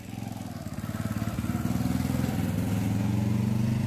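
Motorcycle engine running at low speed, a steady even drone that grows a little louder over the first second and a half.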